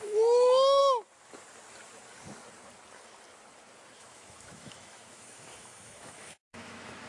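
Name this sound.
truck tyres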